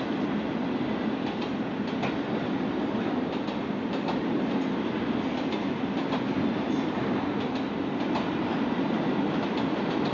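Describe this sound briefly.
Freight train's container flat wagons rolling past at about 40 km/h: a steady rumble of steel wheels on rail with irregular clicks.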